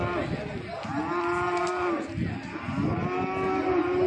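Cattle mooing: one long moo about half a second in, then another long moo beginning about two and a half seconds in.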